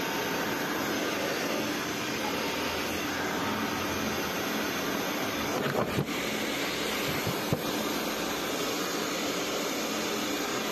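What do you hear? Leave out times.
Handheld hair dryer switched on and running steadily, blowing air during a blow-dry.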